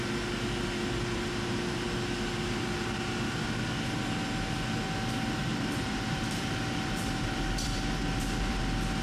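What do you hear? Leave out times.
Steady mechanical hum with several held tones from a powered-up Eurotech 730-SLY CNC turning center standing idle, not cutting.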